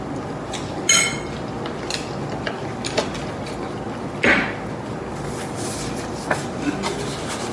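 Table sounds of eating seafood: scattered light taps and rubbing, with two sharp clinks, one about a second in with a brief ring and a louder one about four and a half seconds in.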